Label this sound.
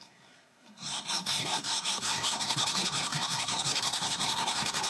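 hacksaw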